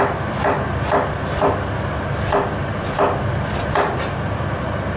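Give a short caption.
A kitchen knife slicing ginger on a cutting board.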